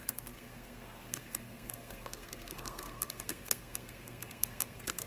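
Computer keyboard being typed on: irregular keystroke clicks, with a quicker run of keystrokes near the end.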